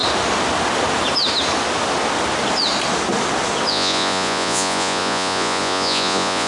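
A bird repeating a short, high, falling chirp about every second and a half, over faint steady outdoor background noise, with a couple of faint clicks.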